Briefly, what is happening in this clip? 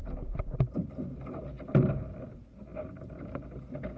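Creek water splashing and sloshing around a camera dunked at the water's edge.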